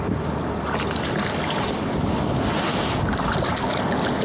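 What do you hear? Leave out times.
Wind rumbling on the microphone out on open water, with a few short sharp sounds scattered through it.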